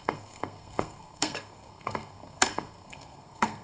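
Steel spoon knocking and scraping against a nonstick frying pan while stirring a thick onion, tomato and turnip masala to mix in red chilli powder and turmeric. Uneven sharp clicks come about two or three a second.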